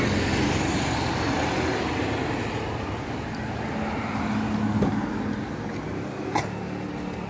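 Steady road traffic noise from passing vehicles, with a sharp click about six and a half seconds in as a car door is opened.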